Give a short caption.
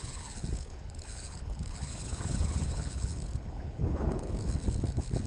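Fishing reel's drag buzzing in stretches as a hooked fish pulls line against it.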